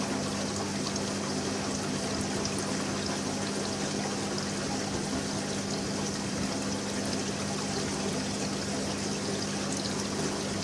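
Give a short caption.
Marine reef aquarium's circulating water: steady trickling and pouring with a constant low hum underneath, unchanging throughout.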